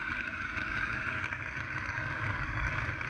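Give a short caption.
Steady underwater noise picked up by a camera in a waterproof housing: a continuous even drone and hiss that does not change for the whole stretch.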